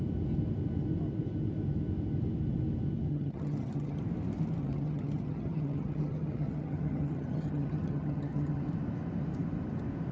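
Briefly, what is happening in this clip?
Jet airliner cabin noise in flight beside the window: a steady rush of engine and airflow.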